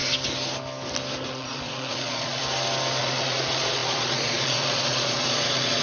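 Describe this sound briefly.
Vacuum cleaner running steadily with a low hum, its hose tool sucking up crunchy debris such as beads, sequins and dry grit, which rattles and crackles up the tube in irregular bursts.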